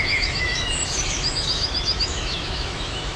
V Rokli, Radčice, Liberec, Česko - Dawn chorus
Early morning in the garden on the slopes of Jizera Mountains.